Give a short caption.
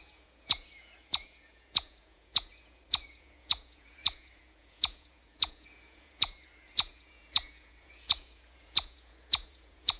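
Sharp single chirps from a small animal.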